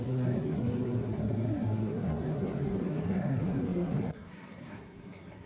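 City bus engine and road noise heard from inside the moving bus: a loud, steady low rumble with an engine hum. It cuts off suddenly about four seconds in, giving way to quieter cabin noise.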